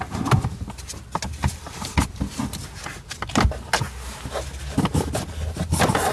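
Irregular plastic clicks, taps and scraping as a cabin air filter cassette is slid out of its housing behind a car's glovebox.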